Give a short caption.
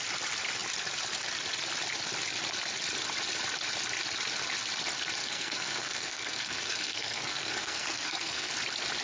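Small muddy stream running along an earthen channel and spilling over a short drop among rocks, a steady rushing, splashing flow.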